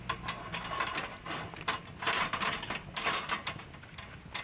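Light, irregular metal clinks and scrapes as a wire grill grate is set and shifted on a folding steel fire pit (Nature Tones Fusion Grill), with a wood fire crackling beneath it. There is a denser run of clicks about two seconds in.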